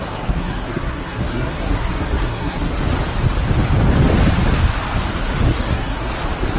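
Wind buffeting the microphone over the steady wash of ocean surf, swelling louder about halfway through.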